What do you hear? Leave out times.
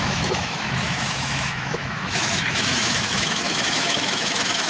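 Hand-sanding rust off a steel hatchet head with a wooden sanding block: fast back-and-forth rasping strokes of abrasive on metal, stopping briefly several times.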